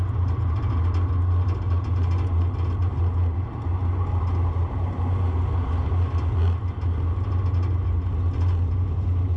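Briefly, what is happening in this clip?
A car driving along a paved street: a steady low rumble of engine and tyre noise.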